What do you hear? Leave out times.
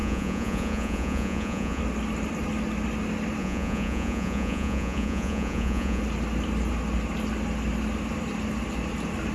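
Steady hum of a reef aquarium's pumps with the water circulating and bubbling in the tank.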